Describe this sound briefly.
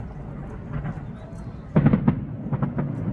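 Distant fireworks display heard from across the harbour.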